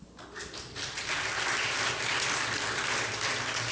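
Audience applauding: a dense patter of clapping that builds up about half a second in, holds steady, and begins to die away near the end.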